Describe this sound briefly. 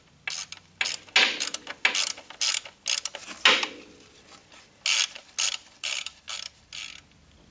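Ratchet wrench clicking through a quick run of short strokes, tightening the bolts of a plate on a Ford 8N tractor's transmission.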